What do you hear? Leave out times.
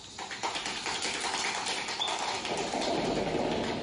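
Hands imitating rain.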